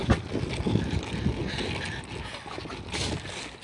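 Wind buffeting the phone's microphone, with rumbling handling noise as the camera is moved and a sharp knock about a third of a second in.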